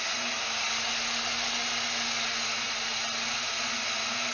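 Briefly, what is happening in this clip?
Small benchtop band saw running steadily with an even hum, its blade cutting through a block of Delrin plastic at an angle.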